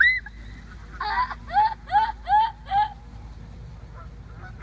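Canada geese honking as the flushed flock takes off: a cluster of overlapping honks at the start, then five evenly spaced honks, each rising then falling in pitch, about one every half second.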